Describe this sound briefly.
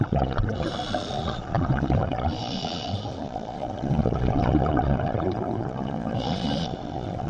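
Scuba divers breathing underwater through regulators, heard on an underwater camera.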